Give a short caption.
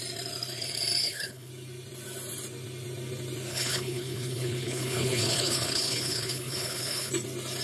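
Bandsaw running with a steady motor hum while its narrow blade cuts through a thick wooden block, a rasping cut that swells and fades as the wood is fed into the blade and eased back.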